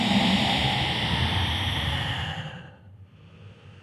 I made disgusting noises with my mouth to sound like a monster and did some pitch lowering and what not.
grrroooahhhhsuuguhhhh aaaaaaauhhh ggghhuuhaaa *monster for "use the sound file for whatever you want"